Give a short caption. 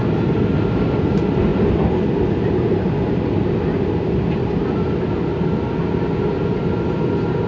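Elevated metro train running, heard from inside the passenger car: a steady rumble of wheels and running gear with faint whining tones that drift up and down in pitch.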